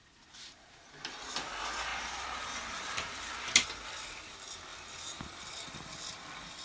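Gauge 1 brass model of a class 70 steam tank locomotive running on its track: a faint whir of its electric motor and gearing with the wheels clicking over the rails, louder from about a second in as it comes closer. A single sharp click about three and a half seconds in.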